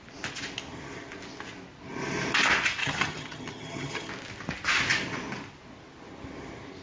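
Cocker spaniel puppy's paws scrabbling and claws clicking on a tiled floor as it plays with a small ball. There are a few light clicks early, a louder scuffling burst a little under two and a half seconds in and another about four and a half seconds in.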